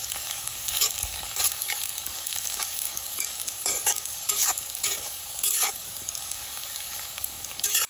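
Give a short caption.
Metal spatula scraping and clinking in a kadai (Indian wok) as sliced onions fry in oil.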